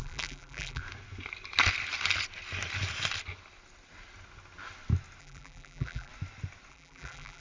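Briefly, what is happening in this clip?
Irregular low thumps and scuffs on the helmet-mounted camera as the rider moves around and handles his dropped dirt bike.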